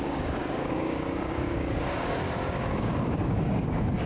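Kasinski Comet GTR 650's V-twin engine pulling away and accelerating through traffic, with wind rushing on the helmet-mounted microphone.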